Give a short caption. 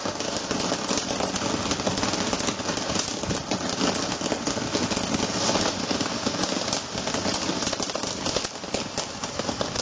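Ground firework fountain spraying sparks with a steady hiss, thick with fast crackling pops.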